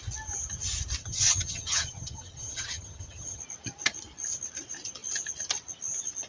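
Machete blade slicing lengthwise along a sisal leaf to split it into thin strips: a few short, irregular strokes, faint, with a steady high insect chirp and a brief high hiss near the end.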